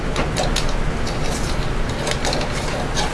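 Light plastic clicks and taps as the top lid cover of a Panospace 3D printer is handled and fitted onto the printer's top.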